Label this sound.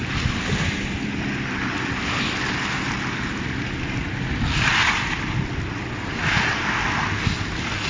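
waves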